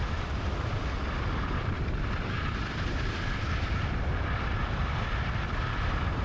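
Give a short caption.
Wind rushing over the microphone of a skier moving downhill, with the steady hiss of skis sliding over snow.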